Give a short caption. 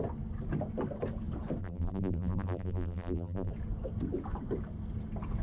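Small waves lapping and slapping irregularly against a fishing boat's hull, over a steady low motor hum.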